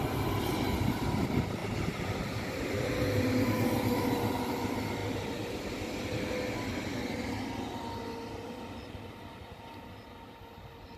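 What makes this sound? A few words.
train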